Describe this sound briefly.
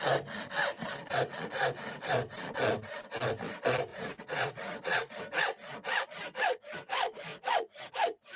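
Handsaw cutting through plywood.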